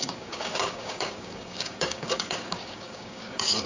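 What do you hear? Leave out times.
Metal ladle and spoon scraping and clanking against a metal pan as rice is stir-fried in leftover braising sauce: frequent irregular clinks and scrapes.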